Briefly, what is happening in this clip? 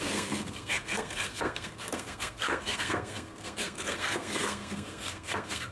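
A craft knife scraping and cutting through the soft insulating body of a microwave kiln. The strokes are irregular and rasping, with a few sharper scratches among them.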